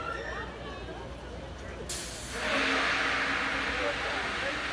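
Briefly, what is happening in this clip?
Shore Shot pneumatic launch tower ride with riders seated at its base.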